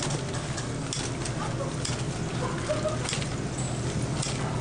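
Kitchen scissors snipping through crisp-fried pork ribs, several sharp irregular snips, over the steady sizzle of a deep fryer and a low hum.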